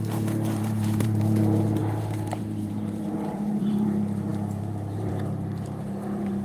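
A steady low engine-like hum that swells and fades every two to three seconds.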